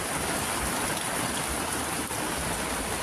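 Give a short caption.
Heavy rain falling steadily, a dense, even hiss of drops on roofs and wet ground, with low rumbles coming and going.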